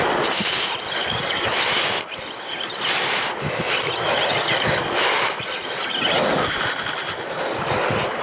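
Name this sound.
wind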